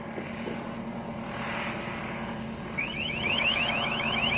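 Helicopter UAV's engine and rotor running steadily. About three seconds in, the LRAD 300X loudspeaker it carries starts a deterrent warning tone: quick rising chirps, about seven a second, repeated evenly.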